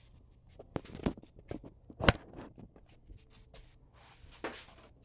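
Scattered sharp plastic clicks and knocks from handling a spring-powered airsoft pistol, one much louder knock about two seconds in.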